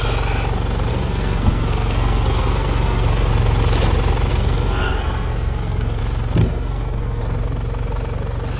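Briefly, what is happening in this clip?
Steady engine drone from an electrofishing boat: the generator that powers the shocking booms, running together with the boat's outboard motor, holding an even pitch with no change in speed.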